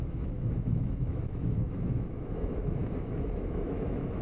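Seoul Subway Line 3 train running along the track: a steady, loud low rumble of the moving train and its wheels on the rails.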